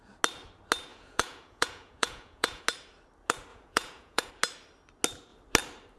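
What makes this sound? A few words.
hammer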